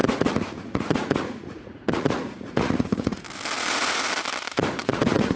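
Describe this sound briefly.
NICO 'Jeeton Star' 300-shot, 30 mm fireworks compound cake firing.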